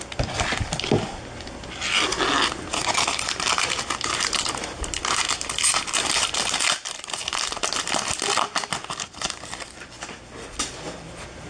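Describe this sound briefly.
Foil wrappers of hockey card packs being torn open and crinkled by hand, in irregular bursts of crackling and tearing, with the trading cards handled in between.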